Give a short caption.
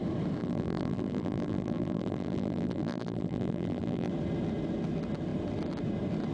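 Cabin noise of a Boeing 737-800 on its takeoff roll and initial climb, heard from a window seat over the wing: its CFM56-7B engines run at takeoff thrust in a steady, loud roar with a hum held at one pitch.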